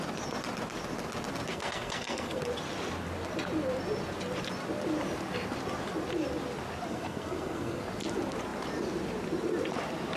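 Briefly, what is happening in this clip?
Domestic pigeons cooing, a continuous run of short, low coos one after another.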